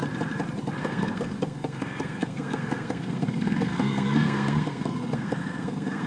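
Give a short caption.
Small two-stroke scooter engine running under way on a dirt trail, its revs rising and falling with the throttle.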